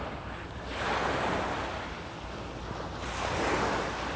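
Small bay waves washing up onto a sandy beach, swelling and falling twice, with some wind on the microphone.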